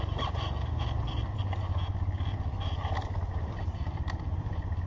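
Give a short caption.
UTV engine running steadily at low speed while crawling over rock, with scattered clicks and knocks over the engine sound.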